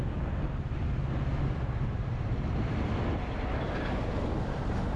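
Wind buffeting the microphone of a moving motorbike, a loud, steady rumble with the bike's engine and tyres beneath it.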